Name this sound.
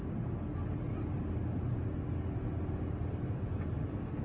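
ambient noise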